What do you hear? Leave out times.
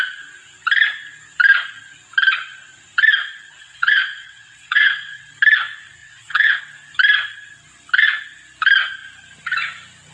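Recorded long-tailed macaque calls played as a hunting lure to draw other monkeys in.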